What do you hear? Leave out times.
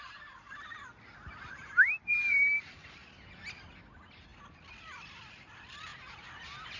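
A flock of wild parrots squawking and chattering as they gather at their roost, with many calls overlapping.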